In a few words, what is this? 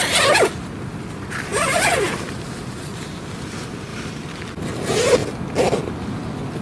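zipper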